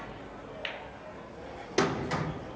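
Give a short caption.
Pool cue tip striking the cue ball with a sharp click, the cue ball clicking into the object ball a moment later.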